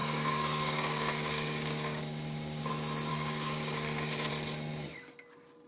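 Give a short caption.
Laguna Revo wood lathe running with a carbide tool cutting ash, the cuts coming in repeated stretches with short breaks.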